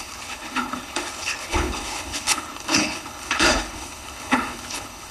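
Scattered light clicks and knocks, about six of them with the loudest near the middle, as a rubber vacuum line is pushed onto the ports of a furnace pressure switch and draft inducer and the parts are handled on a workbench.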